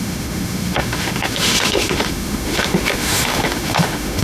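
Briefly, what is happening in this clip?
Handling noise from a cardboard coin folder being moved about.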